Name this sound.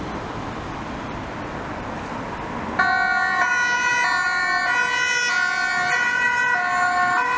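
ambulance siren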